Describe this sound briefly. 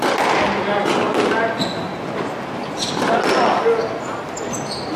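A squash rally.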